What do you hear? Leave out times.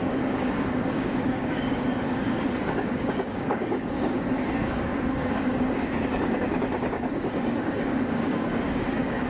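BNSF double-stack intermodal well cars rolling past, steel wheels on rail making a steady, even rumble with a constant low hum under it.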